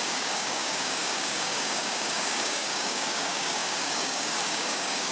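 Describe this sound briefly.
Large waterfall pouring over a rock ledge into a pool: a steady, dense rush of falling water with no let-up.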